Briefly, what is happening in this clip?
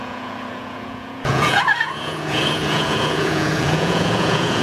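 Old muscle car engines at a drag race, revving and accelerating hard, their pitch rising and falling.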